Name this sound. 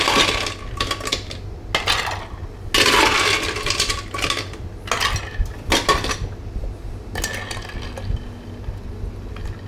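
ice stirring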